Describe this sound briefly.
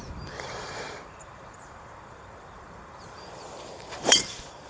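A golf driver strikes the ball off the tee.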